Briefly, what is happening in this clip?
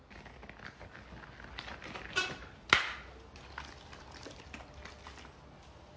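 Close handling noise from a rubber-gloved hand and a plastic bottle.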